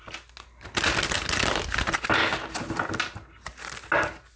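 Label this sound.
playing cards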